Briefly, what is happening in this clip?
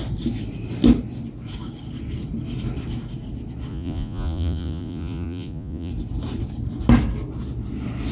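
Soft rustling and rubbing of hands pushing fibre stuffing into a crocheted toy's body and handling the yarn.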